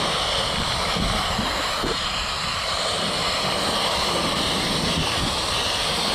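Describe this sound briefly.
Wind buffeting the microphone: a steady rushing noise with irregular gusts of low rumble.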